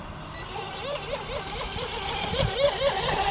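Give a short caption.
Electric RC speedboat's motor whining across the water, its pitch wavering rapidly as the boat skips over the chop.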